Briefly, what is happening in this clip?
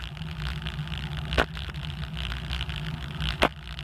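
Bicycle being ridden along an asphalt street: a steady low rumble of tyres on the road and wind on the microphone, with scattered sharp clicks and rattles.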